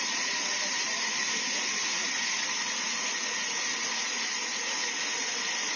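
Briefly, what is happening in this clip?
Sawmill band saw running and cutting mango wood planks.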